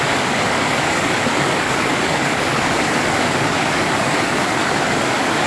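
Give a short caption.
Mountain stream rushing steadily over rocks.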